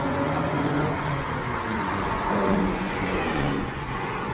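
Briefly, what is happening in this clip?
A motor vehicle's engine passing by on the street.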